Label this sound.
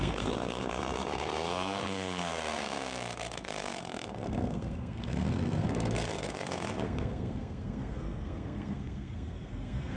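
siren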